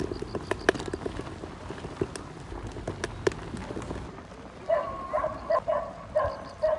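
Scattered sharp clicks and crackles from cooking over a wood-fed rocket stove. About four and a half seconds in, an animal starts calling over and over in short pitched calls, about two a second.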